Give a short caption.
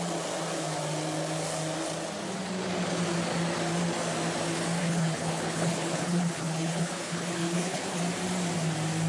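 Allis-Chalmers pulling tractor's engine running flat out under full load as it drags a weight-transfer sled, a loud steady roar whose pitch sags and recovers slightly.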